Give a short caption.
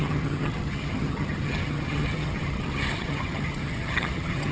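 Double-bladed kayak paddle dipping and splashing in the water in irregular strokes, over a steady low rumble of wind on the microphone.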